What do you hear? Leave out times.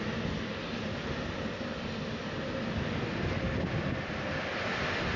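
Steady wind and ship's rumble on the open deck of a ferry at sea, with a faint steady hum under it and wind on the microphone.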